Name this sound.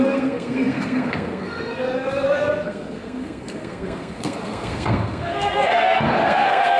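voices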